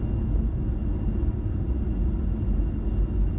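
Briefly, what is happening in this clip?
Boeing 737-500's CFM56-3 jet engines heard from inside the cabin.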